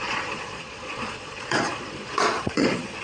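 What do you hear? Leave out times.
Green tomato curry sizzling steadily in an iron kadhai.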